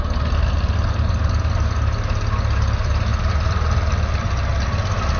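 Ferguson tractor's four-cylinder engine running steadily with a low, even throb as the tractor slowly manoeuvres a loaded trailer.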